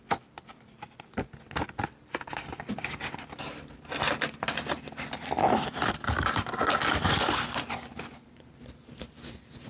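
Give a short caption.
Glossy pages of a comic book being handled and turned, paper rustling and crinkling.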